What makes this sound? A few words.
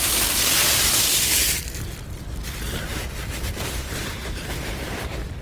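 handling noise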